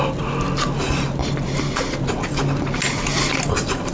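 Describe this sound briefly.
Close-miked chewing of fried rice eaten off a spoon.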